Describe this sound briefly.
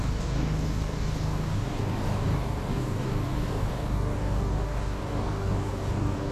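City street ambience: a steady hum of road traffic.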